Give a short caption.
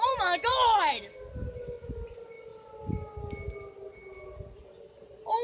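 Outdoor tornado warning siren, its steady tone slowly winding down in pitch, with wind buffeting the microphone.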